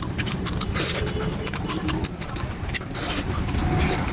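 Wet chewing and lip smacking, mixed with the squelch of curry-soaked rice and mutton being squeezed by hand, all sped up to double speed: many quick clicks and smacks a second over a steady low rumble.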